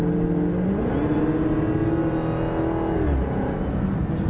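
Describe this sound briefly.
Supercharged 6.2-litre V8 of a widebody Dodge Charger Hellcat heard from inside the cabin at highway speed, with loud road noise.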